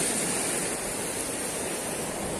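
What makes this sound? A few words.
ocean surf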